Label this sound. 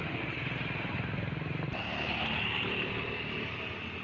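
traffic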